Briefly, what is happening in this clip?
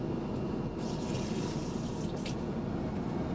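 Steady airliner cabin drone of an Airbus A350-900 in flight, heard from the lavatory.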